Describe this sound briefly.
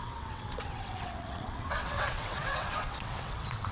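Geese honking as a flock comes in to the pond, over a steady high-pitched chorus of crickets.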